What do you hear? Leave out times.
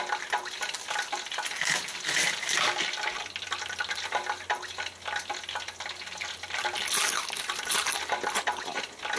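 Kitchen utensils scraping and clinking against cookware, with several sharp knocks.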